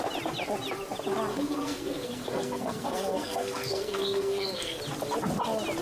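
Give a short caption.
A flock of chickens clucking continually as they feed, with several sharp clicks among the calls.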